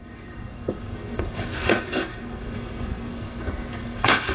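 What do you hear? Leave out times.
A chef's knife chopping a green squash into chunks on a cutting board.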